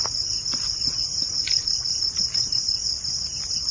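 Night insects chirring in a steady, high-pitched chorus, with a faint regular pulsing above it.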